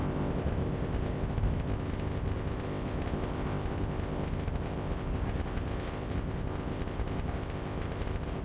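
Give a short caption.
Steady rumble of wind on the microphone over the road noise of a moving vehicle, unchanging throughout.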